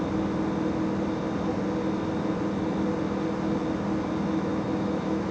Soundscapes > Indoors
Placed my recorder on the floor of our garage, and captured the gentle hum of the refrigerator. Very quiet, very ambient. Makes for a great background loop. Cut to loop, so it can play end on end. Recorded with a Tascam DR-100mkii, processed in Pro Tools.